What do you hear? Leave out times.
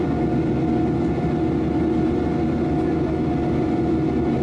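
Steady cabin noise of a Boeing 737-800 in flight, heard from a window seat beside its CFM56-7B jet engine: an even, loud rushing noise with several steady humming tones over it.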